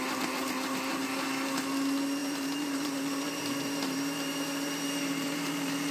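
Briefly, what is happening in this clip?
A 400 W Power Black blender's motor running steadily as it grinds dry eggshells, vegetable peels and coffee grounds.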